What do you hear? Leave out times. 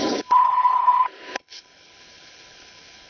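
Steady hiss of police helicopter radio audio.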